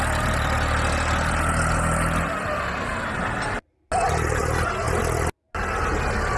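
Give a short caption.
A heavy vehicle's engine running steadily.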